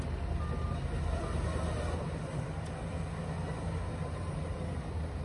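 Heavy dump truck's diesel engine running steadily while its bed is raised to tip soil, with two short faint beeps near the start.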